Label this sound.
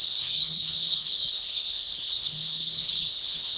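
insects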